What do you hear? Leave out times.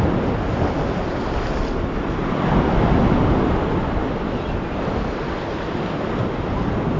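Black Sea waves washing onto the shore, with wind buffeting the microphone.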